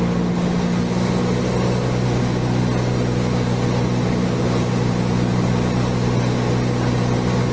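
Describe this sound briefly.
Cessna 172's piston engine and propeller droning steadily in flight, heard from inside the cockpit.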